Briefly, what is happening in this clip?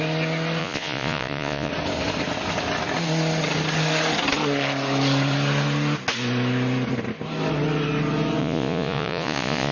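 Ford Escort RS Cosworth rally cars driven hard, their turbocharged four-cylinder engines revving high and rising through the gears, the note dropping at each shift, over several passes.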